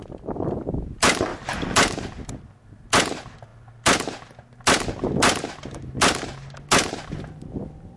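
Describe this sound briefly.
Gunfire from pistols and a rifle: a single loud shot.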